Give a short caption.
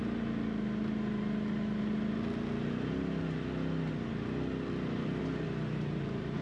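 Side-by-side UTV engine running under load at crawling speed, its pitch rising and falling repeatedly with the throttle.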